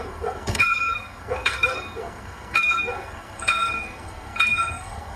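Pre-warning bell (předzváněč) of a mechanical level-crossing barrier, ringing single ringing strokes about once a second: the warning that the barriers are about to be lowered for an approaching train.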